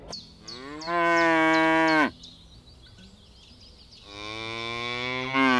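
Cattle mooing: two long moos of about a second and a half each, a few seconds apart.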